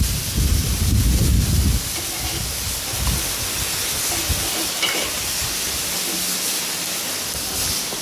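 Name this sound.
sizzling food, knife chopping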